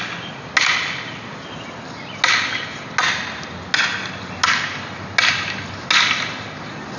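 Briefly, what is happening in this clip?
Long wooden training staffs clacking together in a two-person Filipino martial arts drill.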